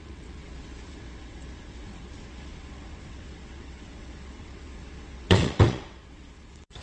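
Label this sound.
angle grinder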